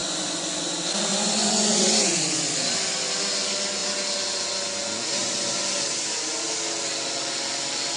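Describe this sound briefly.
Sky Hero Spyder 700 octocopter's eight electric motors and propellers, in coaxial X8 layout, buzzing in flight. The pitch of the drone bends up and down as the motors change speed.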